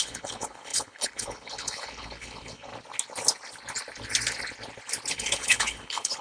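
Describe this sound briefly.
Wires being handled and pushed into place inside a sheet-metal electrical cabinet: soft, irregular clicks, taps and rustles of wire and terminals against the metal box and components.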